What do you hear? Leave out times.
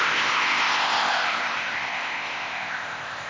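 Road traffic passing close by.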